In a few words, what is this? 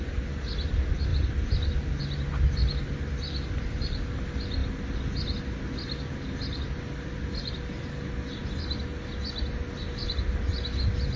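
chirping animal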